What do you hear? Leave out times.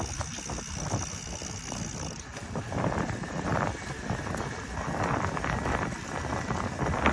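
Ride on a Specialized Turbo Vado electric bike: tyre noise on concrete mixed with wind buffeting the microphone, throughout. A faint, high, steady whine comes and goes a few times.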